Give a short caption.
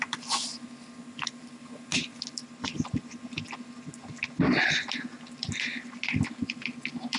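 Screwdriver prying and scraping at the plastic gear housing of a slow juicer's motor: irregular clicks and short scrapes.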